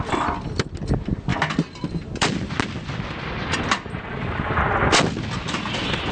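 Towed 122 mm D-30 howitzers firing: several sharp blasts, the loudest about two and four and a half seconds in, the second followed by a rolling rumble.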